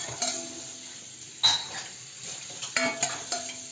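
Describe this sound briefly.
Cold sugar syrup sizzling and crackling as it soaks into a hot, freshly baked tray of tel kadayıf (shredded-pastry dessert) in a metal pan, with a few sharp clicks or knocks.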